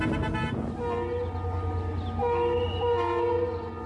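Train horn sounding: a short toot, then a horn of several notes held from about a second in, swelling in two louder blasts near the end, over a steady low engine rumble.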